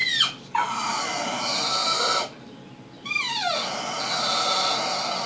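Pit bull-type dog crying: a short falling yelp, then two long, loud, high-pitched wails, each opening with a whine that slides down in pitch.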